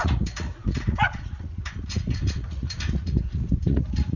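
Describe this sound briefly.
A herding dog barking repeatedly at sheep in short, sharp barks.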